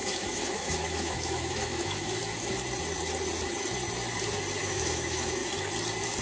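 Tap water running in a steady stream from a bathroom faucet into a sink; it cuts off just before the end.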